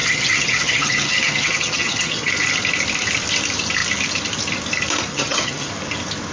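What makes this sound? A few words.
frying oil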